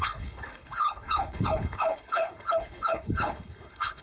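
Poultry calling a rapid run of short, falling notes, about four a second, with a few sharp knocks near the end.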